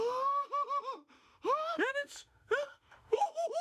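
A man squealing in excited delight: four high-pitched, wavering cries, the first rising sharply at the start, with short breaks between them.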